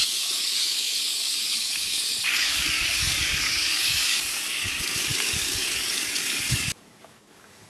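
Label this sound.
hose spray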